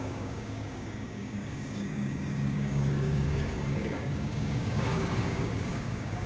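Corded HK-900 electric hair clipper running as it cuts hair, a steady low buzz mixed with hiss, a little louder from about one and a half seconds in.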